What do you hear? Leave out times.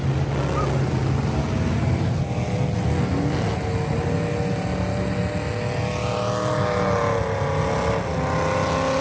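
V8 demolition derby car engines revving hard, their pitch rising and falling as the cars accelerate and back off.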